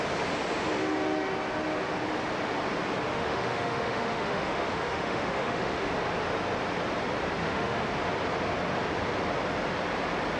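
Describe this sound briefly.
Steady loud rushing noise filling a large rail-maintenance shed.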